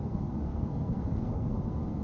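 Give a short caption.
Steady low road and engine noise of a car driving at an even speed, heard inside the cabin.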